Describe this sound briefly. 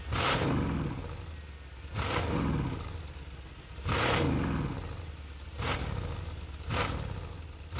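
Mercedes S63 AMG Coupe's twin-turbo V8 through an aftermarket sport exhaust, stationary, revved in about fifteen short throttle blips. Each blip starts sharply and dies away as the revs fall back toward idle.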